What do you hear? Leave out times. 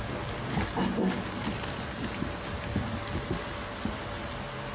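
Clear plastic packaging bag crinkling and rustling as a 360 mm AIO liquid cooler's radiator and hoses are unwrapped and handled. It comes as scattered, irregular crackles and clicks, a few louder knocks among them, over a steady hiss.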